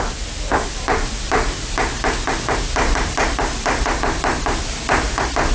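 Chalk writing on a chalkboard: a quick series of sharp taps as the chalk strikes the board with each stroke of the letters, about four a second.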